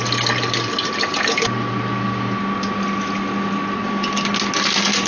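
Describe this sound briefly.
Kitchen cooking sounds.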